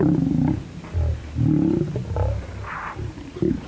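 Distorted playback sound from a failing VHS tape: warbling, voice-like sounds come in short bursts, with their pitch bending and smeared out of shape. It is the sign of a damaged or worn tape or a faulty VCR.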